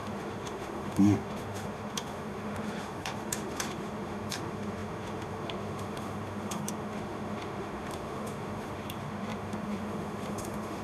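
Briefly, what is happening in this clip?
Someone eating fried chicken by hand, biting and chewing meat off the bone, with scattered wet smacks and small crunchy clicks over a steady background hum.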